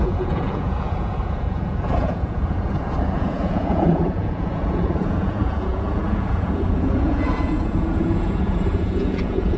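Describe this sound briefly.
Wind and road rumble from riding a Segway Ninebot D40X electric kick scooter: a steady low rumble with a faint humming tone and a few light clicks.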